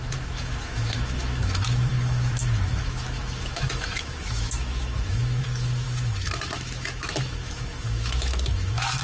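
Raccoon eating dry kibble: irregular sharp crunching clicks every second or so, with a quick cluster near the end. A low hum that shifts up and down in pitch runs underneath.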